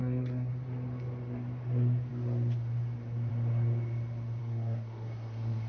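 Onboard engine of a moored river barge running with a steady low hum, swelling and easing slightly.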